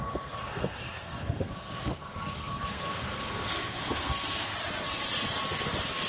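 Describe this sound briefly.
ATR 72 twin-turboprop airliner passing low overhead on approach to land.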